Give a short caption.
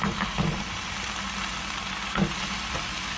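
Clicks and knocks of plastic containers and packaging being handled in a kitchen.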